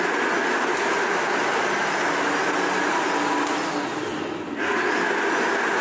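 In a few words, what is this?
spark machine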